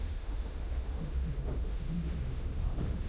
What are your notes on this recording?
publikum vor film vorführung im rahmen der emaf 2008, project: social ambiences/ listen to the people - in & outdoor nearfield recordings